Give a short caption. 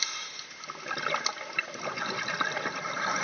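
Scuba breathing heard underwater.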